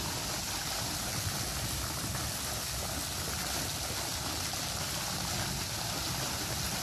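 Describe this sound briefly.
Fountain jet splashing steadily back into its pond: a constant, even hiss of falling water.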